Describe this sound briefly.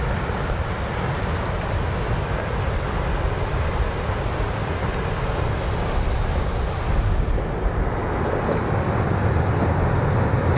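Wind buffeting the microphone, with water rushing underneath.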